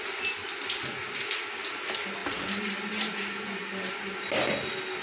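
A steel mixer-grinder jar clinks once against a steel mug about four and a half seconds in as ground mustard seed is tipped out. A steady hiss runs underneath.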